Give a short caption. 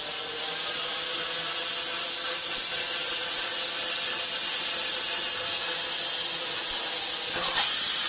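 CNC plasma cutter torch cutting through steel pipe: a loud, steady hiss with a whining tone that slowly wavers in pitch.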